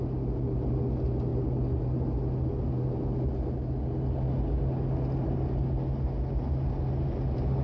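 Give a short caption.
Cabin noise of an ATR 72 turboprop rolling out on the runway after landing: steady engine and propeller drone over runway rumble.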